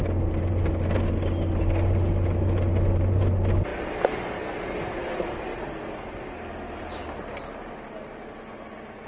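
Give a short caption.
Lada Niva's engine running as it drives along dirt and paved mountain roads, heard in several cut-together shots.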